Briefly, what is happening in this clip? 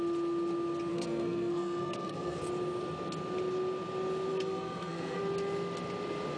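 Airbus A320 jet engines heard from inside the passenger cabin.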